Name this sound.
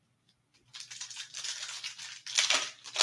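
card pack wrapper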